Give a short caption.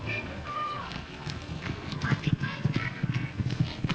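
Horse galloping on arena dirt.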